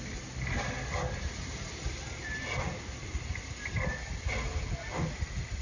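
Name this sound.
steam locomotive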